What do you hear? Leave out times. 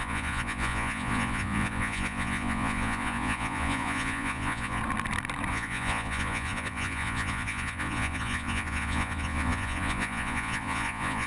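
ATV engine running while riding along a trail.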